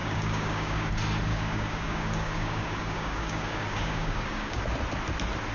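Scattered computer mouse clicks over a steady low electrical hum.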